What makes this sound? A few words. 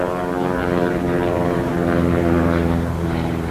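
airplane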